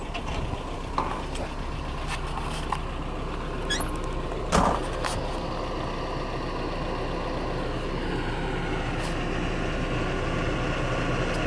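Car running, with steady engine and road noise heard from inside the vehicle. There are a few light clicks, and one sharp knock about four and a half seconds in. The noise grows slightly louder toward the end.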